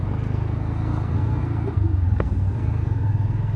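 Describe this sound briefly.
Honda Hornet motorcycle engine running steadily under way.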